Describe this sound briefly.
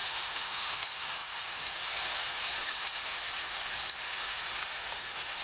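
Marinated boneless chicken sizzling hard in hot oil in a frying pan, just added and starting to fry.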